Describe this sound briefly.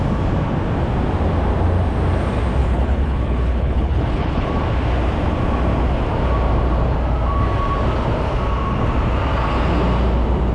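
A car being driven, with a steady low rumble of engine and tyre noise.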